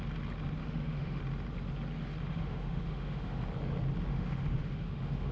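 Sea-Doo Fish Pro personal watercraft's engine running steadily at idle, a continuous low hum, with water washing around the hull.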